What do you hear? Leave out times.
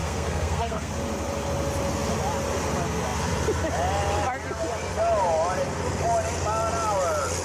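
Antique tractor engine working steadily under load at low speed, pulling a weight truck in a tractor pull.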